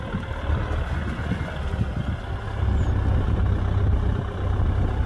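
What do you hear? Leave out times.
Kubota M6040 SU tractor's diesel engine running steadily under load while pulling a plow, its note swelling and easing a little.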